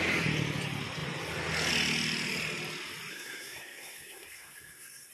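A motor vehicle driving past on the street, its engine loud for the first three seconds and then fading away.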